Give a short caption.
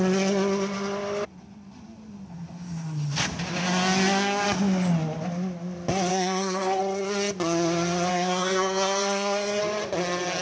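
Rally cars driven hard along a tarmac stage. The engines climb in pitch through each gear, with quick drops at the shifts.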